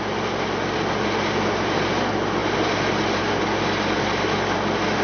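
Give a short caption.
Haier ESAQ406T window air conditioner running with its indoor fan on high and the compressor on: a steady rush of air over a low hum. The high fan speed is melting the frost off an evaporator coil that iced up on low speed for lack of airflow.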